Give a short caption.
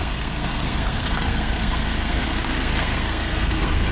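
A motor engine running steadily at one speed, growing slowly louder, with a few short bird chirps above it.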